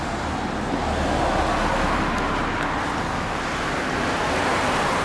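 Yamaha Cygnus-X FI scooter's single-cylinder four-stroke engine idling steadily through its muffler.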